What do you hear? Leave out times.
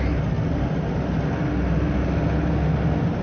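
Vehicle driving along a winding road: steady engine hum under loud road and wind noise.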